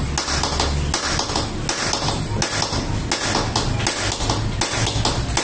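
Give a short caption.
Rapid metallic clicking in irregular runs from a ratchet wrench being worked back and forth on the steering-stem nut of a Euro Motor Samurai 155 scooter, over a low steady hum.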